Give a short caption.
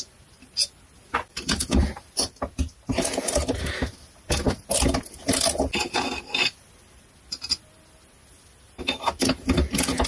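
Hand socket ratchet on a long extension clicking in short runs as it turns bolts on a two-stroke chainsaw engine's crankcase, with light metal clinks.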